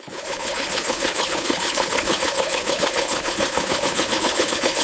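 A fast, even mechanical-sounding clatter, about seven beats a second, fading in at the very start and running steadily.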